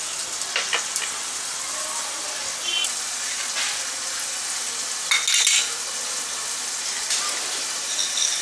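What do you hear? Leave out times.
Fish curry sizzling and simmering in a pot over a wood fire: a steady hiss with scattered crackles.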